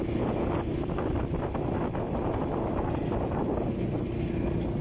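Suzuki quad bike (ATV) engine running with a steady note while riding at cruising speed, heard from the rider's seat, with wind buffeting the microphone.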